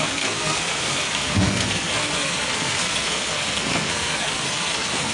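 Apple grading machine running with apples on its conveyors: a steady, noisy rattle of the machine and the rolling fruit, with one low thump about a second in.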